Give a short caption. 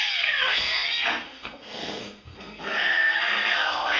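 A cat yowling in three long, drawn-out calls, the pitch wavering through each.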